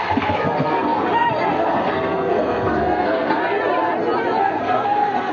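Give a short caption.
Crowd of people talking over one another, many voices overlapping continuously with no single voice standing out.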